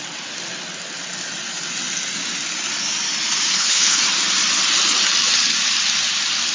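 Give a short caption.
N-gauge C57 steam locomotive model running along its track.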